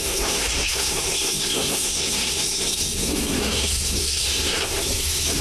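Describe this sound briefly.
Compressed-air blow gun hissing as dust is blown out of a tractor cab.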